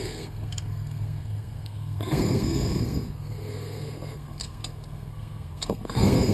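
A person breathing close to the microphone, with two louder breaths, one about two and a half seconds in and one near the end, over a steady low hum.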